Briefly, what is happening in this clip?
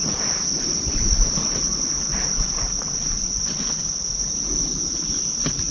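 Steady chorus of insects: one continuous high-pitched buzzing trill that holds without a break.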